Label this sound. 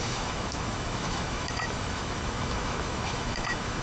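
paper handling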